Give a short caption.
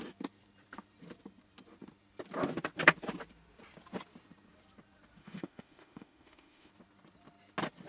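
Handling noise from a Volvo XC60 headlight assembly being worked on with pliers.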